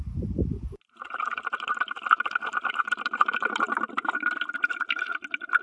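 Underwater camera audio: a dense watery bubbling and crackle over a steady high hum, starting about a second in and cutting off shortly before the end. Before it come brief low rumbling bursts.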